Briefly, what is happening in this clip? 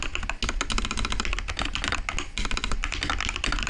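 Fast, continuous typing on a custom 60% mechanical keyboard: lubed and filmed Durock linear 67g switches on a polycarbonate plate in a YMDK Diamond frosted polycarbonate case, with XDA keycaps. Dense, rapid keystroke clacks with a few brief pauses.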